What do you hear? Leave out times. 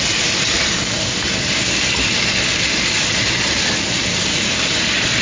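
Chicken pieces sizzling as they are stir-fried in a wok, with the metal spatula now and then clacking and scraping against the pan.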